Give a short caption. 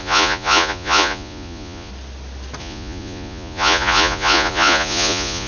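Airsoft rifles firing single shots.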